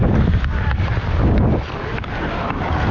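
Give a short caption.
Ice hockey skates scraping and gliding on the ice, with wind rushing over a helmet-mounted camera microphone and light clicks of a stick handling the puck.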